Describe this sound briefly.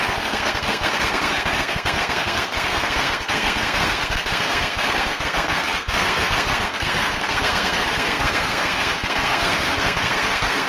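A long string of firecrackers going off.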